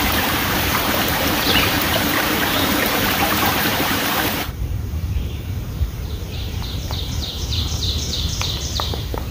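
Shallow creek running over rocks, a steady rush of water that cuts off abruptly about halfway through. Then a quieter woodland where a bird sings a quick series of about a dozen repeated high notes.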